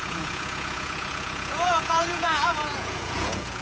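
Kubota tractor's diesel engine running steadily. A person's voice cuts in briefly about two seconds in.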